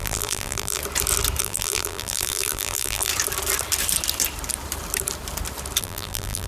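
Eastern chipmunk handling and biting mixed birdseed: quick, irregular, faint clicks and crackles of seeds.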